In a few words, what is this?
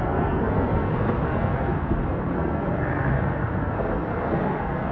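water slide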